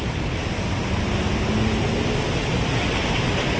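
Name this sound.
ambient noise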